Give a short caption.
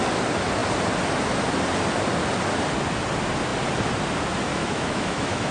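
Steady roar of ocean surf breaking on a beach, an even unbroken wash with no single crash standing out.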